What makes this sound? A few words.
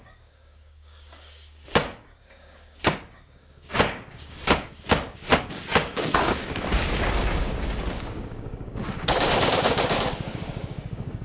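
gunfire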